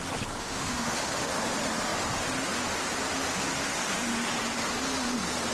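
Small waves washing up onto a sandy beach: a steady hiss of surf.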